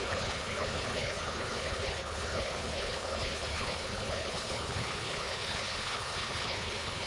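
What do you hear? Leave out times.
A 5000-watt diesel generator, a converted marine unit fitted with a radiator, running steadily with a loud, even, train-like noise.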